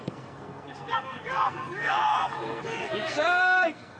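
Football match pitch sound: a single sharp knock of a ball being struck shortly in, then players' raised voices calling out. The last call is held and is the loudest, just before the end.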